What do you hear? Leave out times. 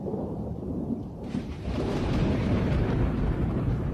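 Thunder close by.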